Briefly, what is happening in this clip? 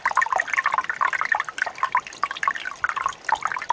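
A thin stream of water trickling over rock into a pool: a steady, light burbling made up of many small drips and splashes, with no deep rush.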